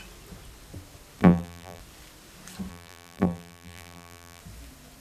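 Knocks on wood: two loud ones about two seconds apart, with fainter taps between them.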